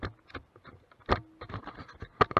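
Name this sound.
footsteps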